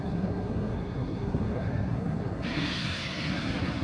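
Steam locomotive E 901 starting to blow steam from its cylinder drain cocks: a sudden loud hiss about two and a half seconds in that carries on, over a steady low rumble.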